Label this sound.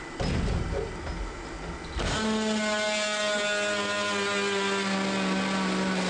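oscillating multi-tool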